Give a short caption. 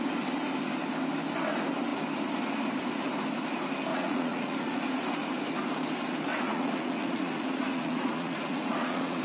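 Diesel-engine concrete mixer machine running steadily at an even pace, with a few light irregular rattles over the engine note.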